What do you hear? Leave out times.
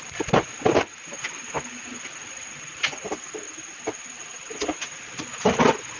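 Scattered short clicks and taps of hand tools, a hair dryer's cord and plug being handled on a workbench.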